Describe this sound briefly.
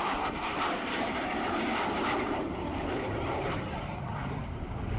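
Blue Angels F/A-18 Hornet jet passing overhead. A falling whine comes first.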